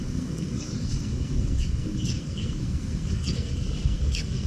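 Small birds chirping, many short high chirps that slide downward, scattered through the whole stretch, over a steady low rumble.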